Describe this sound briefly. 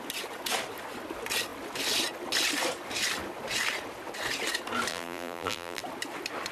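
Irregular sharp knocks and clatters over a background of trickling stream water.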